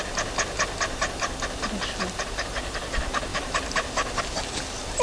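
Cocker spaniel panting quickly, about five short breaths a second.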